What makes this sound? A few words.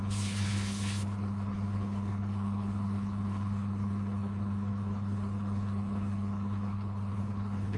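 air compressor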